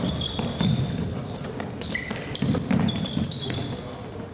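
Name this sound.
basketball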